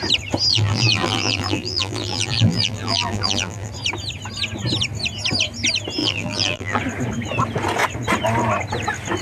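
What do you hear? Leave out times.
Several chicken chicks peeping.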